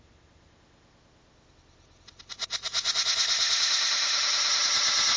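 Small solid-fuel rocket motor on a static test stand lighting: a rapid string of sputtering pops, about ten a second, for under a second, then a steady loud hiss of the exhaust jet from about two and a half seconds in.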